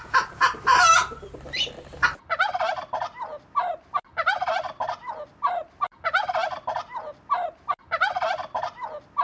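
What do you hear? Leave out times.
Chickens, a rooster and hens.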